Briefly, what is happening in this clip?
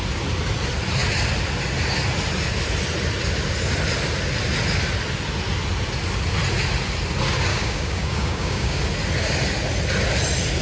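Norfolk Southern freight train cars rolling past.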